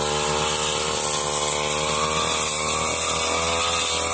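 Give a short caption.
Backpack brush cutter's small petrol engine running under load while its metal blade cuts grass and woody weeds; the engine pitch rises and falls as the throttle and the cutting load change.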